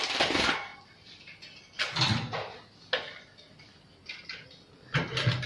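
Bird cages being handled and set down: about five short scraping, rattling knocks with quiet gaps between them.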